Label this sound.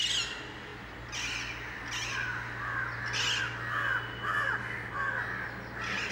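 parakeet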